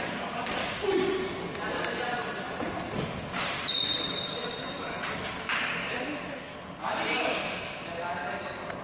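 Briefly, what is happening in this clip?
Voices and shouts of players echoing in a large sports hall, with balls bouncing and thudding on the court floor now and then.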